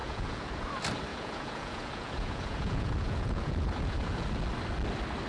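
Storm wind buffeting the microphone: a heavy, gusting low rumble that eases about half a second in and builds again about two seconds in, with a brief sharp click about half a second in.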